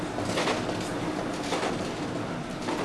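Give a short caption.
JR West 221 series electric train running, heard from inside the front car: a steady rumble of wheels on rail with sharp clacks over rail joints.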